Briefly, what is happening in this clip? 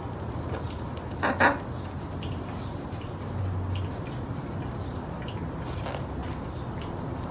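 A steady, high-pitched insect trill.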